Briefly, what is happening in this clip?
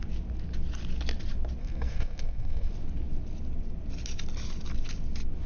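Close-up gum chewing: irregular wet smacks and clicks.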